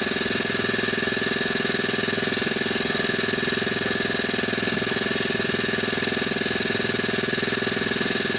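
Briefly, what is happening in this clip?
A small engine running steadily at an even idle, a constant drone with no change in speed.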